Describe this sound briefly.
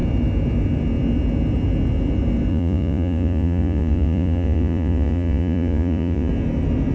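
An Airbus A321-200's twin jet engines at takeoff thrust during the takeoff roll, heard from inside the cabin: a loud steady roar with a thin high whine over it.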